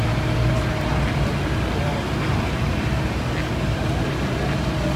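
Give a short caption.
Big-rig diesel truck engines idling: a steady low rumble with a faint, steady whine above it.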